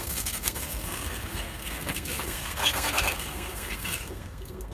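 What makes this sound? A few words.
hose spray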